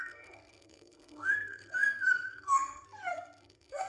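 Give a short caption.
African grey parrot whistling and calling: a rising whistle into held whistled notes, a pause, more held notes.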